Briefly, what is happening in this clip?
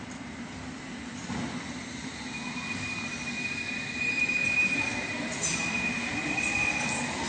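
London Underground S-stock train pulling out and accelerating away, its traction motors whining steadily upward in pitch over a rolling rumble.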